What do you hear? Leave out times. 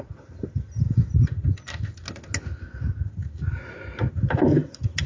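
Scattered light clicks and knocks as hands handle metal parts around a diesel engine's high-pressure fuel pump.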